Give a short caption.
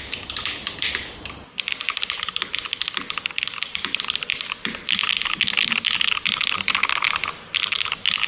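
Fast typing on a Loong60 mechanical keyboard with GMK Rainy Day keycaps: rapid key clacks in runs broken by short pauses.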